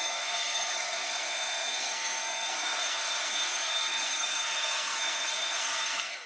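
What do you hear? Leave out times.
Dyson cordless stick vacuum running with a steady high whine as its brush tool sucks loose hair from a cat's coat.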